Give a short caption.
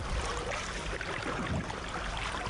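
Water splashing and sloshing as swimmers cross a river, heard right at the water's surface: a steady rush of churning water with many small splashes.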